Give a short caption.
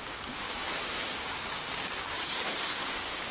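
Steady wash of wind and small waves lapping on a shallow bay shore.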